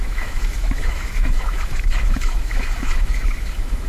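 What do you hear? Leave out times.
Water sloshing and lapping around a small boat, over a steady low rumble, with no single clear event.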